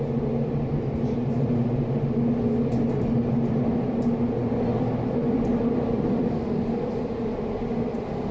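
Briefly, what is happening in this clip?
Tokyu 5050 series commuter train running through the subway tunnel, heard from inside the car: the Hitachi IGBT-VVVF inverter and traction motors hum in steady tones over wheel and rail noise.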